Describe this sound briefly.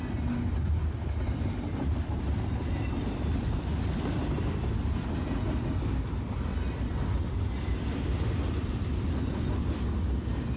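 Double-stack intermodal container train's well cars rolling past close by: a loud, steady rumble of steel wheels on rail.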